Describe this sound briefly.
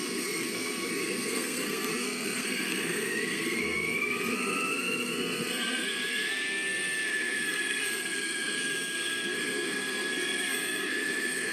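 Jet turbine of a scale Hughes 500E radio-controlled model helicopter running with its rotor noise.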